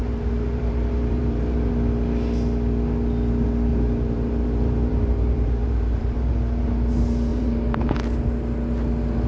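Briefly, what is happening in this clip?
Inside an MTR East Rail Line mid-life refurbished electric train: a steady low rumble.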